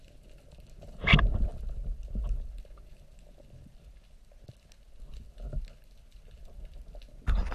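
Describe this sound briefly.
Water noise heard underwater.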